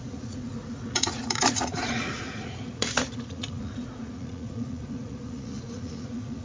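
A few light clinks and scrapes of a utensil on a metal sheet pan as baked biscuits are lifted off it, clustered about a second in and again around three seconds, over a steady low hum.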